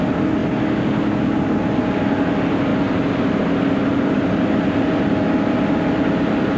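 Steady drone of a moving vehicle's engine and running noise, heard from inside, holding an even pitch throughout.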